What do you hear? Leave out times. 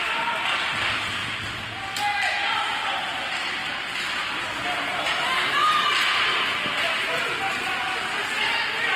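Youth ice hockey game sounds in an arena: voices shouting and calling out across the rink, with scattered sharp clacks and thuds of sticks, puck and boards.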